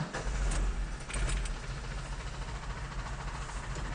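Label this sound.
tractor engine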